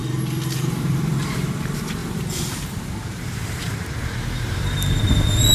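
A motor vehicle engine running steadily with a low rumble, growing louder in the last second or so, with a brief high-pitched tone just before the end.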